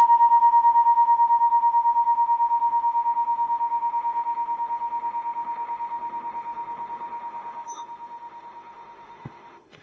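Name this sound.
meditation chime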